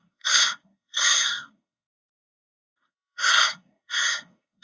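A woman voicing the /h/ sound of the letter H: short, breathy puffs of breath with no voice, six in all, in two sets of three with a pause between.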